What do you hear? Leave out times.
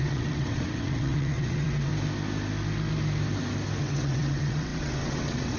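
Gas string trimmer engine running.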